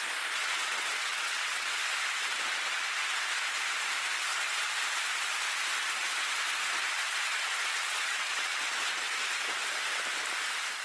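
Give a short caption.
Surf washing on a beach.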